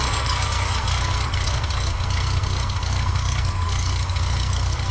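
Cessna 172's engine and propeller running at low power during the landing rollout, a steady low drone.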